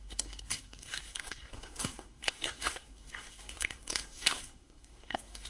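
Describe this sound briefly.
Hands squishing and kneading pink foam-bead slime (floam) in a clear bowl, making a dense, irregular run of sticky clicks, pops and crackles.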